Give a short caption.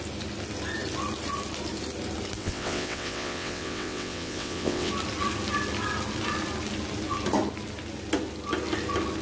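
Chopped okra sizzling and crackling in hot mustard oil in a wok, just tipped in.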